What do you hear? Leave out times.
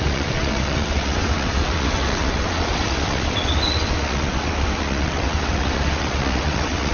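City street ambience.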